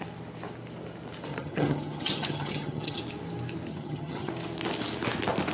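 Ragdoll kittens scuffling on a sofa cushion: soft patters, scrapes and rustles from their paws, with one sharp knock about one and a half seconds in and another flurry of scuffles near the end, over a faint steady hum.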